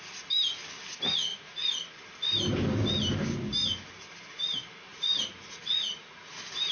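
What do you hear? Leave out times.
A 22-day-old hand-reared canary chick chirping over and over.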